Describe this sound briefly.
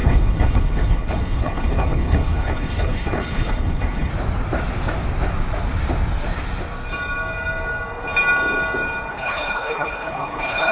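Steam locomotive rolling slowly past with a low rumble.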